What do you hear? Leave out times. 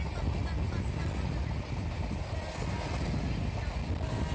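Train running at speed, heard from inside a carriage: a steady rumble and rattle of wheels on the rails.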